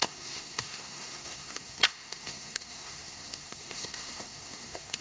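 Small wood fire crackling, with scattered sharp pops over a steady hiss; the loudest pop comes about one and a half seconds in.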